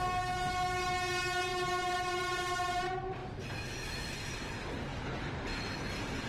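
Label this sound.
diesel locomotive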